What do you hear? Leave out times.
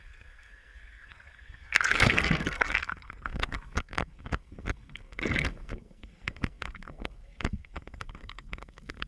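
Fast-flowing river water heard underwater through a camera's waterproof housing.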